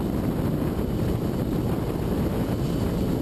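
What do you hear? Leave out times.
Wind rushing over the microphone of a Yamaha TDM 850 motorcycle riding at road speed, with the bike's parallel-twin engine running steadily underneath.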